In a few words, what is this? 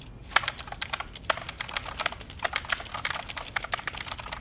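keyboard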